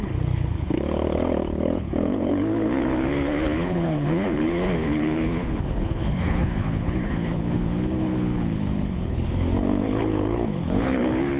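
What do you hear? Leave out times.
MX2-class motocross bike's engine, heard close up from an on-board camera, revving hard and dropping back over and over as the rider accelerates, shifts and rolls off around the track.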